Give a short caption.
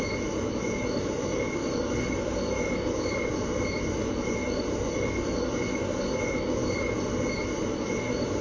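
Steady low hum and rush of background noise.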